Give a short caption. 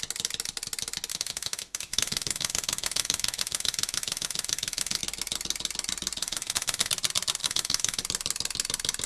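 Clockwork motor of a fluffy wind-up chick toy running, a fast steady clatter of clicks as the toy hops across a tabletop.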